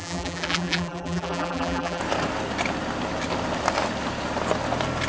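A vehicle engine idling with a low steady hum, under a crackly rustling noise with scattered sharp clicks. The sound changes about one and a half seconds in, where the hum and the crackle become louder.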